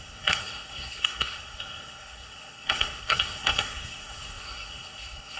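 Computer mouse buttons clicking, sharp single clicks, as a PIN is entered on an on-screen keypad. One click comes about half a second in, two faint ones follow, then a quick run of four around the middle, and one more near the end.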